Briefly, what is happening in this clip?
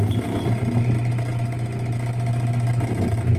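Homemade bench drill press, driven by a repurposed electric motor with exposed copper windings, running with a steady hum while its bit drills into a small block held with locking pliers.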